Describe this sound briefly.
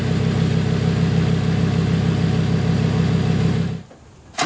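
2018 Lamborghini Huracan Performante's 5.2-litre V10 idling.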